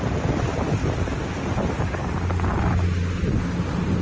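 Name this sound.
motorboat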